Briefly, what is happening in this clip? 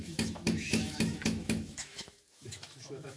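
Sharp metallic clicks and clinks of plumbing hand tools and pipe fittings being handled, over low voices.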